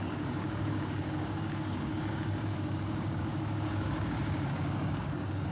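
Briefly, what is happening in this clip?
Monster truck supercharged V8 engines idling and running steadily, loud and low, as the trucks roll slowly past.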